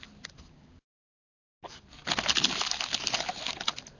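Foil trading-card pack wrapper crinkling and crackling as it is handled, loudest from about two seconds in, with light clicks of cards before it. The sound drops out completely for a moment about a second in.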